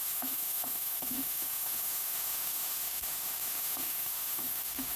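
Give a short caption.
Chopped onion, tomato, ginger and garlic frying in butter in a pan, sizzling steadily. Scattered sharp clicks and scrapes come through as the mix is stirred with the tomato paste.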